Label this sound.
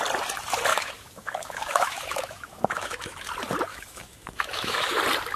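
wading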